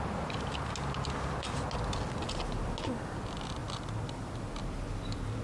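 Small sharp clicks and ticks of hands working a GFCI receptacle as a ground pigtail wire is tightened onto its green terminal screw, a dozen or so irregular clicks in the first half, thinning out after.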